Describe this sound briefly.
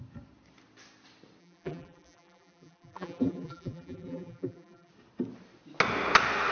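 Mallet blows driving a glued wooden table frame together at its dowel joints: a few light knocks.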